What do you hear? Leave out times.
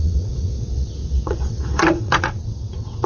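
Sharp clicks and knocks of the plastic tail lamp housing and its bulb sockets and wiring being handled.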